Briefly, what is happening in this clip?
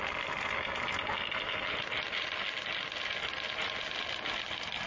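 Many glass marbles rolling down carved wooden tracks, clicking against each other and the wood in a dense, rapid clatter. The sound changes abruptly in tone several times.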